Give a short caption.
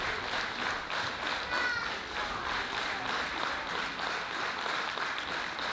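Audience applauding, many hands clapping steadily at an even level.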